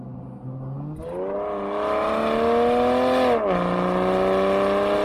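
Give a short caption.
BMW X6 xDrive40i's turbocharged straight-six through an aftermarket TNEER cat-back exhaust, accelerating under load.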